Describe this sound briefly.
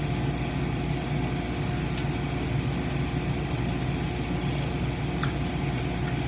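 Chicken strips and vegetables sizzling in a frying pan while being stir-fried with a spatula.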